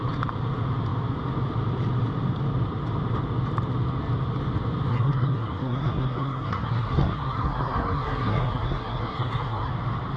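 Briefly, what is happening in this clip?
A vehicle engine idling steadily.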